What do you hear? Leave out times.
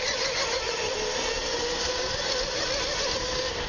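Electric go-kart motor whining.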